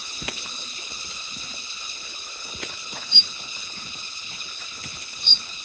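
Two short, high chirps from a small animal, about two seconds apart, over a steady high-pitched background hum.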